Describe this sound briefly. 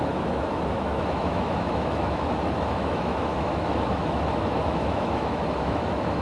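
Steady in-flight drone and airflow rush inside a KC-135 Stratotanker during aerial refuelling, heard at the boom operator's station.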